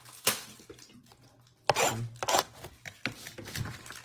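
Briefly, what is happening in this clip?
A trading-card blaster box, cardboard with plastic wrap, being handled and torn open: a series of sharp clicks, crackles and tearing noises.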